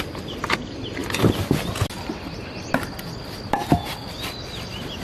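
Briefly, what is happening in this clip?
Kitchen knife slicing through a watermelon half, with scattered sharp clicks and taps as the blade cuts through the flesh and strikes the rind.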